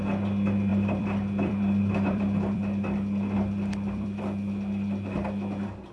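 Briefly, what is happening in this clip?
Daewoo DWD-FT1013 front-loading washing machine turning its drum at tumbling speed: a steady motor hum with wet laundry and water splashing and knocking inside.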